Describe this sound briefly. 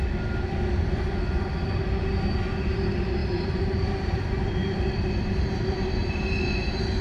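A freight train of empty Norfolk Southern coal hopper cars rolling steadily past, with a continuous rumble of wheels on rail.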